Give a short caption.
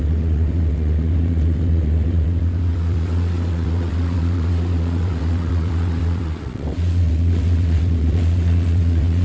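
Charter boat's engine running steadily under way, with wind and water rushing past.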